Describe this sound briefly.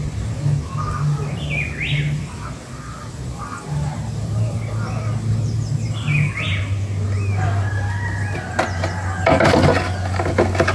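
Birds calling faintly at intervals.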